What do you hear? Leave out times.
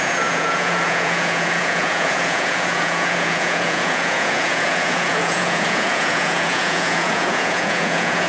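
Toronto Rocket subway trains running on the tracks: a steady rolling noise of wheels on rail, with a low hum that comes and goes.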